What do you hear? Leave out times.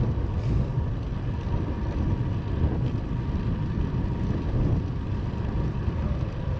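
Wind buffeting the microphone, with rolling road noise from a bicycle ride. A faint, thin steady whine sits over the low rumble.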